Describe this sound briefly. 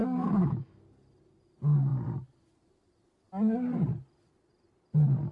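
A male lion roaring.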